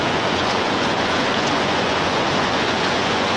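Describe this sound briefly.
Steady rushing noise with no pitch or rhythm.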